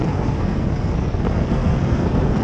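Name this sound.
race car engine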